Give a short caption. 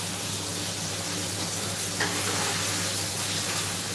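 Breaded pork schnitzel frying in hot oil in a pan, a steady sizzle, with a few sharp clinks of a utensil against the pan now and then.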